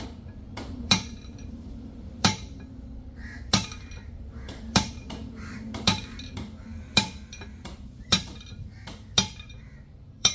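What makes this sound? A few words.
hammer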